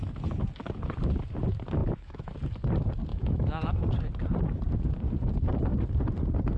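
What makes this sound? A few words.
wind noise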